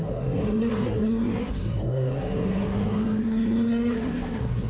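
Turbocharged Scion FR-S flat-four engine accelerating, heard from inside the cabin. The revs climb, drop sharply at a gear change a little after one and a half seconds in, climb again, then fall back near the end.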